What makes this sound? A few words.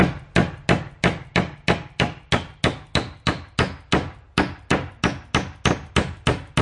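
hammer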